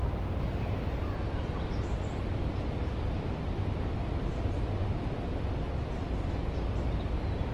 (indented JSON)
{
  "title": "Auenheim, Niederaußem power plant - ambience near cooling towers",
  "date": "2011-05-25 20:05:00",
  "description": "hum and noise from inside the the power plant and cooling towers",
  "latitude": "50.99",
  "longitude": "6.66",
  "altitude": "81",
  "timezone": "Europe/Berlin"
}